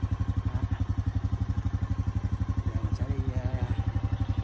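Vehicle engine idling, a steady fast low pulse that holds even throughout.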